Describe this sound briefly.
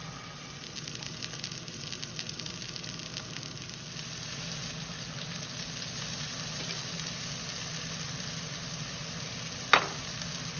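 A kitchen knife cuts button mushrooms on a wooden cutting board in about ten sharp knocks.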